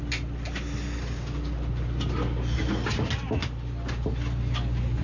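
Steady low hum of a party boat's machinery running, with scattered sharp knocks and a short clatter about three seconds in.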